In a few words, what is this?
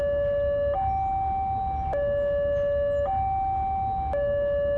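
siren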